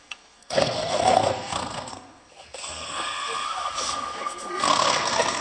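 Loud snoring that starts suddenly about half a second in, easing off briefly in the middle and swelling again near the end.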